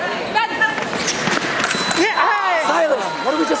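Several voices shouting and yelling over one another, swooping up and down in pitch, with a few sharp clicks about a second in and again near the end.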